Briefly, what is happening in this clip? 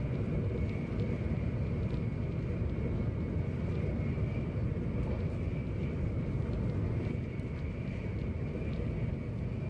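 Cabin noise of a 700 series Shinkansen running at speed: a steady low rumble with a faint, steady high whine above it.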